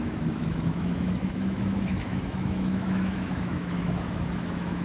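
A steady low motor hum over wind rumbling on the microphone.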